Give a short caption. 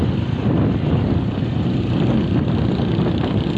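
A moving vehicle's engine running steadily at road speed, mixed with wind and road noise.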